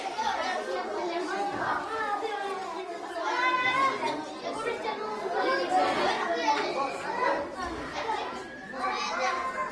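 A group of young children chattering and calling out over one another, several voices at once.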